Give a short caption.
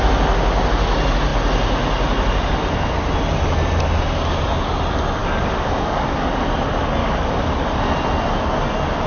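Road traffic.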